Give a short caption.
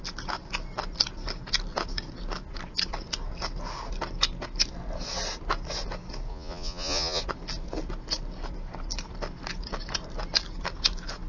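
Close-miked eating: wet chewing and slurping of sweet potato noodles, a dense run of small mouth clicks.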